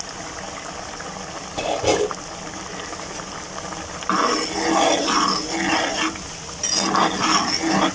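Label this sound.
stirring pot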